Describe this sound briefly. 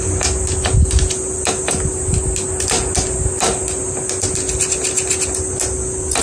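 Budgerigar tapping its beak against a small acrylic mirror, a run of sharp clicks, now quick, now spaced out.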